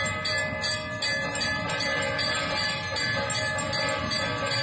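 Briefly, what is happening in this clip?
Temple bells ringing continuously in rapid, steady strikes, making a dense clanging over a sustained ring, as during a ritual bathing of the idol.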